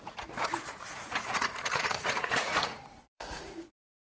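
Irregular clicking and rattling from small diecast model cars and their packaging being handled close to the microphone. The sound breaks off briefly a little after three seconds, then cuts out abruptly to dead silence just before the end.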